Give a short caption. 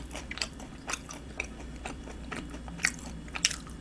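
Crispy honey-glazed fried chicken being bitten and chewed: irregular crunches and wet chewing, with a few louder bites spread through.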